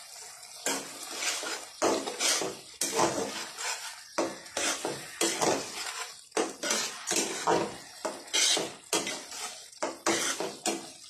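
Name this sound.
spatula stirring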